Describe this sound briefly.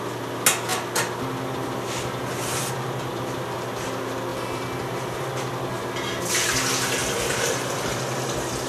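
Yellow darkroom chemical poured from a stainless steel jug into a stainless steel processing tank, with a few sharp metal clinks, over a steady low hum.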